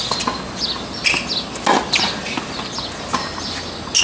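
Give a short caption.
Tennis racquet striking the ball in a rally on a hard court.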